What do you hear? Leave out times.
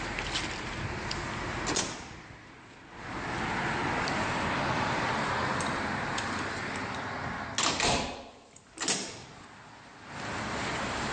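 Metal exit door with a push bar.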